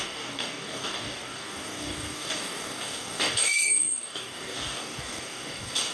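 Light clatter of cooking utensils at a stove, with one brief, loud, high-pitched metallic squeal about three seconds in.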